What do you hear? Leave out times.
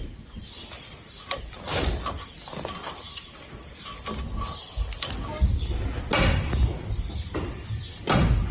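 Intermittent knocks and scraping from hands-on yard work, with two sharp knocks.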